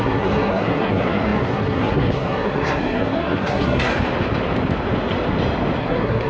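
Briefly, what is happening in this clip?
JR West 103 series electric train pulling away and rolling off, a steady rumble with wheels clicking now and then over rail joints and points, easing slightly as it draws away.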